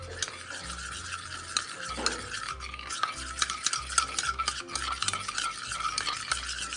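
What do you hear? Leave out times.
Steel spoon stirring and scraping around a small stainless-steel bowl, dissolving instant coffee in milk and warm water. Rapid, continuous clinking and scraping.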